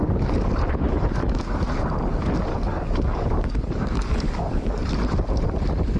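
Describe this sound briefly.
Wind buffeting the microphone over the steady rumble, crunch and rattle of a mountain bike running fast down a rough dirt and rock trail, with many small knocks from the bike and tyres over the bumps.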